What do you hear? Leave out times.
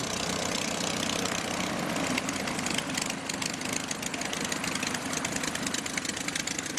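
Dyke Delta light airplane's propeller engine growing louder as the plane flies in low over the runway, its pitch falling as it passes.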